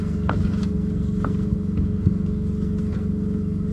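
A steady engine drone, with a few light metallic clicks and clinks from a chain and ratchet strap being handled on a hanging sewer pipe.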